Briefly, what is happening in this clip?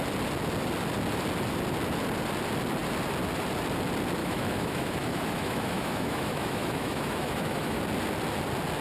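Steady, loud rush of wind over the microphone of a camera riding on a Twinstar RC model plane in flight. It is an even roar of air with no clear motor tone or changes.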